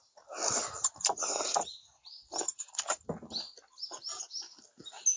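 Ramen noodles slurped in a long noisy pull about half a second in, the loudest part, then chewing with many short wet smacks and clicks of eating.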